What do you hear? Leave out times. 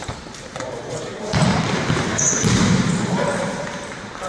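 Futsal match in an echoing sports hall.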